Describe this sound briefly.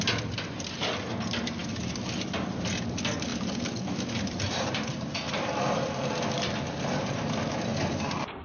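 Twin-shaft metal shredder's cutter discs tearing and crushing a painted sheet-metal panel: dense, irregular crunching and cracking over a steady low grinding.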